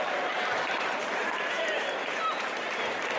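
Crowd noise in a sports hall, with spectators and corners shouting during a kickboxing bout. A few sharp smacks, about a second apart, stand out, like blows landing.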